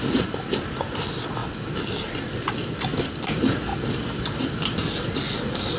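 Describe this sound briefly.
Close-miked eating of pani puri: crisp, hollow puri shells cracking and crunching.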